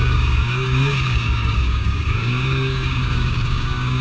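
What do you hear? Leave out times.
Polaris snowmobile engine running as the sled is ridden, its pitch rising and falling several times as the throttle changes.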